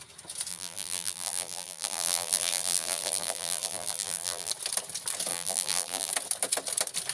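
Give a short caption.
Live pangasius catfish splashing and thrashing in water as a netful is tipped into a plastic drum.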